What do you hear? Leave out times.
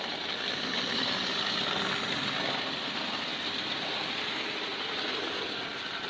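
Electric model trains running around the layout's track: a steady whir of small motors and wheels on rail.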